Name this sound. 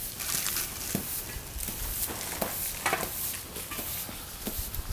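ambient noise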